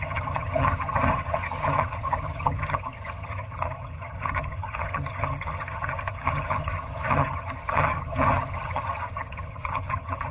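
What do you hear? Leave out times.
Water splashing and rushing along the hull of a small sailing dory under way through choppy water. There is a steady low rumble of wind buffeting the microphone underneath.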